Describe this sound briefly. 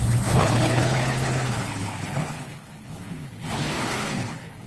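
Monster truck engines revving hard, the pitch climbing and falling as the trucks race over the dirt course.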